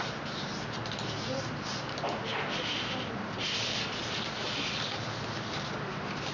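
A sheet of origami paper being folded by hand: the paper rustles and crinkles as it is slid and creased, with a louder rustle about three and a half seconds in. Two sharp taps come near the start and another about four and a half seconds in.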